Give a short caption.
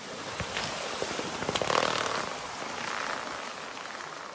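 Water gushing out of a split inflatable pool in a steady rushing hiss.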